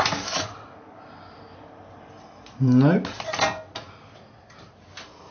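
Handling noise: a brief burst of stiff old paper rustling against a metal cabinet top, then a few light metallic clinks and clicks.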